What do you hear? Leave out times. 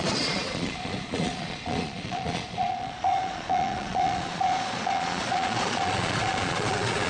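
Freight train passing at speed, its wagon wheels clattering rhythmically over the rail joints.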